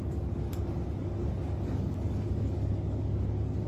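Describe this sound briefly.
Volvo B7RLE bus's diesel engine and ZF automatic gearbox running under way, heard from inside the bus.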